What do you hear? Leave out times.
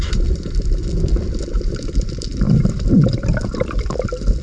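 Water heard through a spearfisher's underwater action camera: a low underwater rumble with irregular gurgling, sloshing and splashing surges as the diver moves through the water and breaks the surface.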